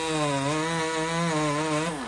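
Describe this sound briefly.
Small chainsaw cutting through a thick fir limb at the trunk. It revs up and down in about three surges.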